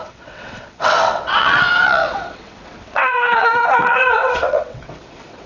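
A woman's exaggerated heavy breathing and gasps, with a breathy groan and then a drawn-out, high-pitched whining moan starting about three seconds in.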